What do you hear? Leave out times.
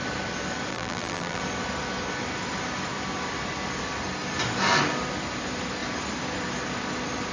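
Horizontal baler for coconut fibre running with a steady hum.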